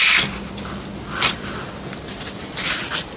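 A sheet of paper being handled and laid down onto another, with a few short rustles. The loudest comes in the first half-second as the page slides into place, and softer ones follow as it is pressed flat by hand.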